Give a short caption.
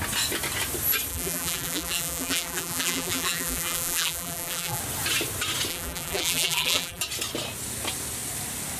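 Food stir-frying in a large steel wok: a steady sizzle.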